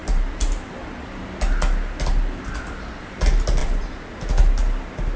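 Computer keyboard being typed on, keystrokes clicking in short bursts with brief pauses between them.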